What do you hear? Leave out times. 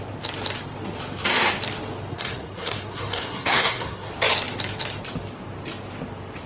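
Handling noises: a few short rustling swishes among light scattered clicks.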